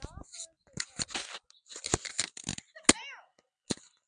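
A plastic wiffle ball struck off the end of the bat: one sharp crack about three seconds in, amid close rustling and knocks from a body-worn microphone and a short exclamation just after the hit.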